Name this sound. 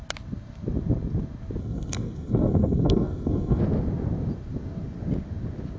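wind noise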